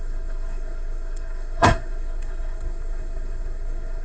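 A tarot deck being shuffled by hand: one sharp snap of the cards just under two seconds in, followed by a few faint light ticks, over a steady low hum.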